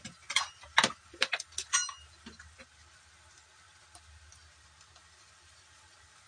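Kitchen utensils clicking and tapping: about eight light, irregular clicks over the first three seconds, then only a faint low hum.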